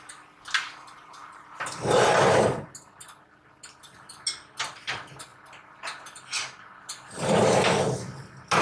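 A wire oven rack and a ceramic baking dish being handled at an open oven. Two longer sliding scrapes come about five seconds apart, with light clicks and knocks between them as the dish is set on the rack, and a sharp clack near the end.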